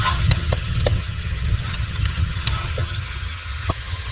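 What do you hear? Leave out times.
Bacon sizzling in a frying pan.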